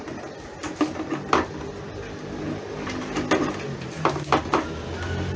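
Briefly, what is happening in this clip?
Hands working a vacuum cleaner's power cord and plastic housing: scattered clicks, rattles and small knocks of plastic and cable.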